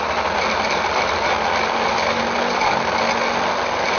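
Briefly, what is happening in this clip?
Brush cutter's small engine running steadily at cutting speed as its blade cuts through dry weeds and grass. Sharp clicks now and then, about eight of them, as the blade strikes stiff stems or debris.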